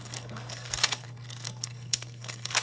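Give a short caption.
Small plastic bags of diamond-painting drills crinkling and rustling as they are handled and shuffled, in irregular bursts, over a low steady hum.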